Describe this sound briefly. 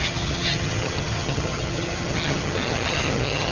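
Marker pen drawing on a painted canvas board in short, irregular scratchy strokes, over a steady low hum.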